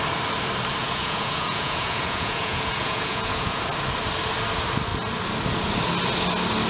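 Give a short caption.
Airbus A320neo jet engines running at taxi power.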